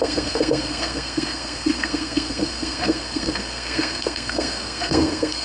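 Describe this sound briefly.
A small screwdriver turning a short screw into the top of a scale RC axle's steering knuckle.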